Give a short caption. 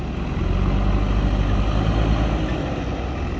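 JCB backhoe loader's diesel engine running under load, revving up and easing off again and again as the front bucket pushes and levels loose soil.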